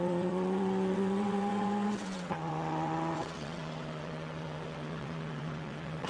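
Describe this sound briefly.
Nissan Skyline R34 GT-R's straight-piped RB26 twin-turbo straight-six, heard from inside the cabin, accelerating through the gears.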